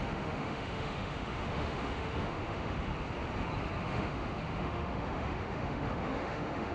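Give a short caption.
Onboard sound of an MFD 1800 twin-motor RC plane in flight: a steady rush of air and motor noise, with a faint motor tone stepping down in pitch as it throttles back to land.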